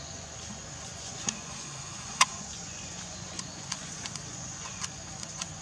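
Outdoor ambience: a steady low hum and a faint high buzz, with scattered sharp clicks and snaps, one much louder snap about two seconds in.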